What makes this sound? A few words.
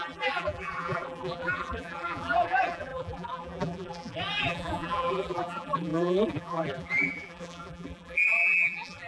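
whistle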